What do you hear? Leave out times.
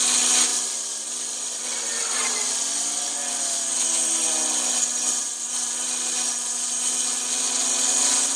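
Bench grinder running with a steady hum while a small steel piece is pressed against its grinding wheel, giving a hissing grind.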